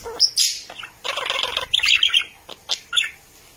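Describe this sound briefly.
Budgerigars chirping and squawking in quick, chattering calls.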